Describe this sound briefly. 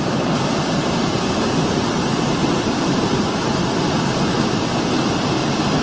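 Liffey Falls, a tiered rainforest waterfall, roaring steadily: an unbroken rush of falling water.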